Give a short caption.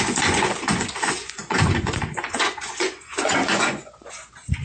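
Irregular metallic clicks and light knocks as hands fit a clevis pin to join a stop arm's air cylinder to its bracket, handling small steel hardware.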